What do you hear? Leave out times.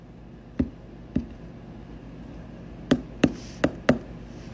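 Sharp taps on an iPhone's touchscreen number keypad as a passcode is entered.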